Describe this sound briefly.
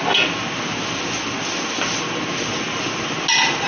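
Scattered light knocks and taps against the inside of a microwave oven while it is wiped with a cloth.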